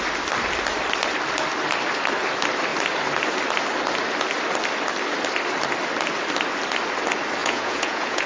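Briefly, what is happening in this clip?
A large standing crowd applauding steadily in a big hall.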